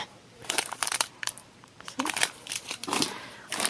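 Plastic snack packets crinkling in several short spells as they are handled and moved about in a cardboard box.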